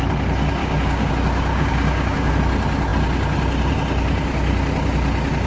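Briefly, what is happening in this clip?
Diesel train engine idling with a steady low hum.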